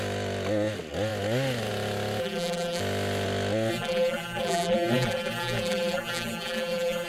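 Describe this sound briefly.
Chainsaw running hard, its pitch rising and falling again and again as it is worked.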